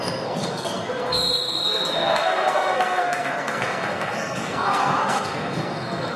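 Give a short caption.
Live sound of a basketball game in a reverberant gym: the ball bouncing on the hardwood court, sneakers squeaking a few times, and indistinct shouts and talk from players and spectators.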